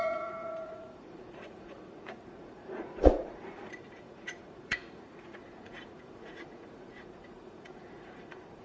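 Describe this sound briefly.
Small metal clinks and taps as chainring bolts, a hex key and an aluminium chainring are handled while the bolts are fitted to the crank.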